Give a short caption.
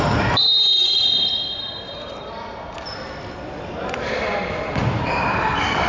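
Basketball game in a large sports hall: a basketball bouncing on the hardwood court amid players' voices, with the hall's echo.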